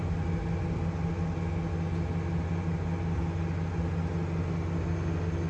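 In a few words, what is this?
tractor engine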